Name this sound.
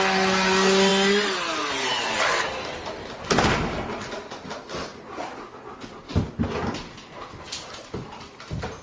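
chainsaw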